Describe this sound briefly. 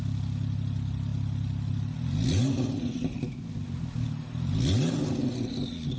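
Porsche 997.2 Turbo's flat-six engine, fitted with a Fi valvetronic cat-back exhaust and catless downpipe, idling and revved in sharp throttle blips, each a quick rise and fall in pitch. There are about eight blips.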